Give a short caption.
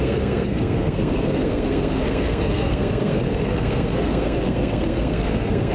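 BMW F650GS motorcycle engine running under load on a climb, heard from the bike itself.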